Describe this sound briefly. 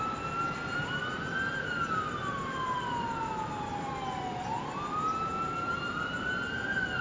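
Police car sirens wailing, several slightly out of step.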